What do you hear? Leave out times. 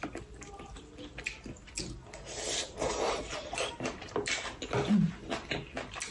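A person eating noodle soup at close range.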